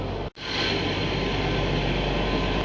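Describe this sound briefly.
Diesel engine of a Plasser 09-32 CSM track tamping machine running as the machine moves along the track, a steady low drone.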